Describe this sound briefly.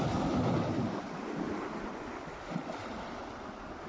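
Small waves breaking and washing up a sandy beach.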